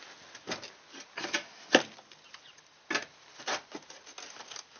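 Several uneven metal knocks as the sharp corner of a steel floor patch plate is pounded down, with one much harder blow a little past one and a half seconds in.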